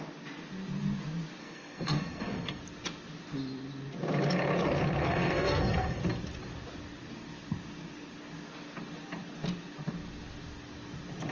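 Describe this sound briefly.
Rasping, rubbing scrapes: two short loud scrapes.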